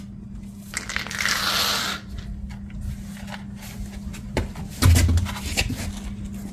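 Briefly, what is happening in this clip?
Handling noises as a pickup's wheel, its lug nuts already off, is worked loose and pulled off the hub.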